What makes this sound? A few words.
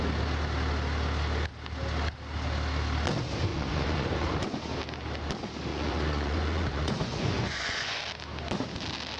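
fireworks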